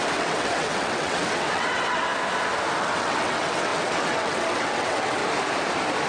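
Steady wash of splashing water from freestyle swimmers churning through the pool, heard over a background of spectators' voices in the pool hall.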